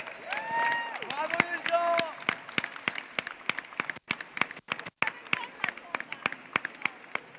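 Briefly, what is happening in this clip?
Applause from a small audience, individual hand claps distinct and irregular.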